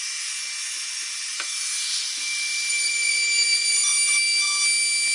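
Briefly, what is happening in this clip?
Makita compact router cutting a barrel groove along a wooden rifle stock.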